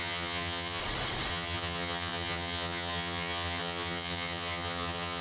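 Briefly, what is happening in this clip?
Steady rushing airflow noise inside the cockpit of an ASW 20B sailplane gliding in flight, heaviest in the low rumble. The glider has no engine, so this is the sound of air passing over the canopy and fuselage.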